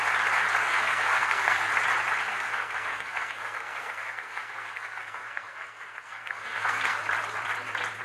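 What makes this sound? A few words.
applause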